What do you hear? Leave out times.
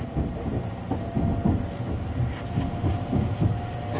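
Sunrise Seto/Izumo sleeper train, a 285-series electric train, pulling out: a steady low rumble with irregular clunks and knocks of the wheels running over rail joints and points.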